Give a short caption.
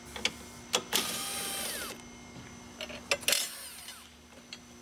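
Cordless power driver with a socket running in short trigger pulls as it spins bolts off a car battery's hold-down bracket. Each run ends in a falling whine as the motor winds down, with sharp metallic clicks between the runs.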